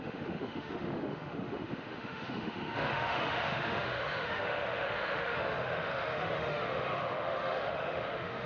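Jet airliner engines running, at first distant and buffeted by wind on the microphone. About three seconds in the sound cuts abruptly to louder, steady engine noise with a hum in its middle.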